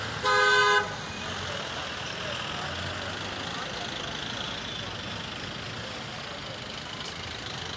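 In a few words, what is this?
street traffic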